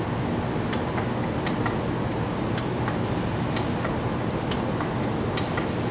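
Light, irregular ticking clicks, about one or two a second, over a steady low background hum.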